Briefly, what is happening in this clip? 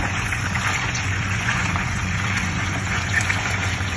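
Marinated chicken tikka pieces sizzling steadily in oil in a frying pan over a low flame.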